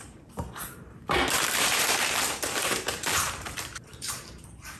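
Crackling and crunching from eating chips out of a bag: a few small clicks, then, about one and a half seconds in, a sudden dense burst of crackling for about two seconds that thins to scattered crackles.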